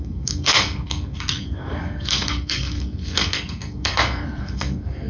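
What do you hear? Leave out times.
Crinkling and tearing of plastic snack packaging being struggled open by hand: irregular crackles and clicks.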